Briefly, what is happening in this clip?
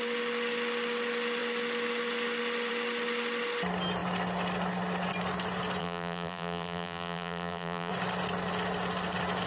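A steady electric hum with a fan-like hiss.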